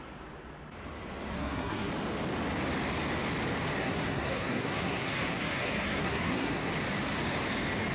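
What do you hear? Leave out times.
Two N700-series Shinkansen trains running through a station at speed, one after another.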